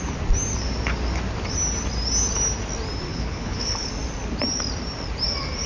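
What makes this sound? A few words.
bird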